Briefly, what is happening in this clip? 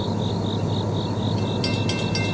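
A steady, rapidly pulsing insect chorus over the low, distant rumble of a freight train's diesel locomotives, an SD70AC and a CW60AC, working back up to track speed.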